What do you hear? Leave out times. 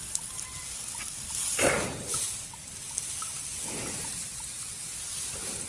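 A resting buffalo chewing its cud, with wet, soft chewing and four louder rushing swells.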